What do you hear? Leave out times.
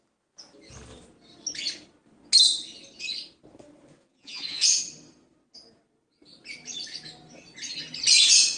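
Pet birds calling.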